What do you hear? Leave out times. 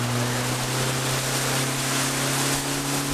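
Yamaha 70 hp outboard motor throttling up.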